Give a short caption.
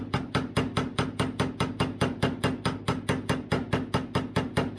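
Hammer tapping a thick X-Acto scraper blade, used as a makeshift wedge, into the slit in a small hammer's wooden handle to lock the head on, with sharp metal-on-metal taps that ring slightly.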